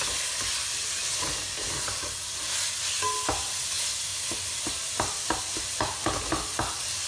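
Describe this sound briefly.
Cauliflower and potato frying in oil in a metal pot with a steady sizzle, while a wooden spatula stirs and scrapes them, knocking against the pot. The knocks come scattered.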